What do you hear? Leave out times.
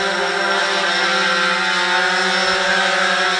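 Nova quadcopter's electric motors and propellers buzzing steadily in flight.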